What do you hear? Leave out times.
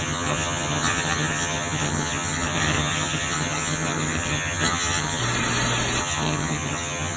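Water spraying steadily from a salon shampoo-bowl hand sprayer onto a client's head and splashing into the basin as the quick weave is rinsed out.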